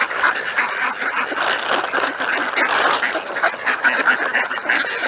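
A flock of ducks quacking and calling over one another in a continuous, choppy chatter.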